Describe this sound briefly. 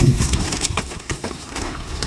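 A trapped dove flapping and scrambling inside a wooden slatted trap.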